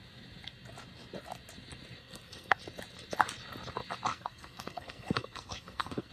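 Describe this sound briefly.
Pit bull licking and biting chocolate-coated ice cream bars on sticks: wet licks and mouth smacks with sharp clicks.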